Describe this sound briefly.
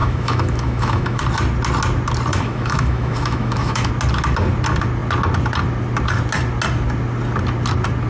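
Irregular small clicks and ticks of a hand screwdriver turning metal screws, fastening a blade bracket to a ceiling fan's motor hub, with a low steady hum underneath.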